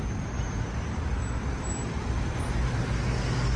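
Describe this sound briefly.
City street traffic: cars and buses passing on the road alongside, a steady low rumble of engines and tyres.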